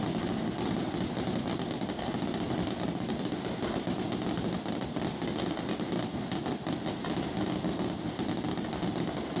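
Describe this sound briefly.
Fireworks display.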